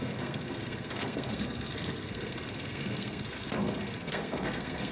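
Loaded touring bicycle being pushed across a wobbly footbridge: a steady rumble with scattered small knocks, and one loud clunk a little past halfway, followed by a softer one.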